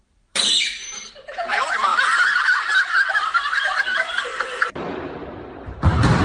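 A young girl laughing hard, high-pitched and continuous, after a brief silence at the start. About five seconds in the sound changes abruptly to a low rumble with a sharp thump.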